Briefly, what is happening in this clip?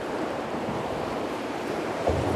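Rushing whitewater of a river rapid heard from on board a drift boat, a steady rush that grows a little louder.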